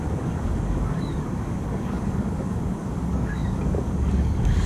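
Steady low wind rumble on the microphone while the handle of a spinning reel is cranked to retrieve the line. Two faint short chirps come through, about a second in and near four seconds.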